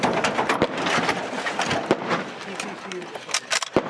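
Voices over a jumble of knocks and clatter from a shooter moving about in a pickup truck's cab with a lever-action rifle, with several sharp cracks close together near the end.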